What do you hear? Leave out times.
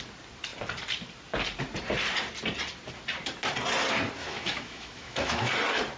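A cardboard shipping box being handled and opened.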